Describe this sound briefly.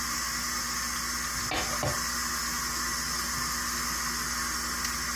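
Handling noise at a stainless steel sink over a steady hiss.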